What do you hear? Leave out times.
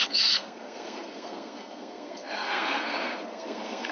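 Predator call worked in runs of short, sharp squeaks to draw a fox in.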